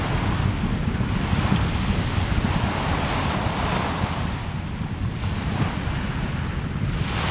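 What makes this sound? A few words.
waves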